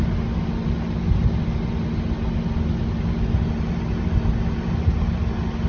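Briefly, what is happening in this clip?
FSO Polonez heard from inside its cabin while cruising.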